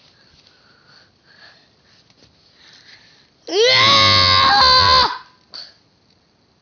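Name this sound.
scream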